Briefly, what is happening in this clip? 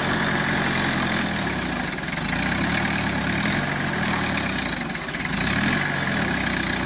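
Diesel engine of an earthmoving machine running under work.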